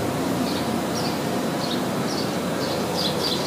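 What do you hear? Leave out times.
Insects chirping outdoors.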